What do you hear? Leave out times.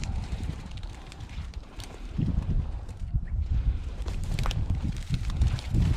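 Footsteps and rustling through tall dry weeds, an uneven low swishing with a few sharp clicks.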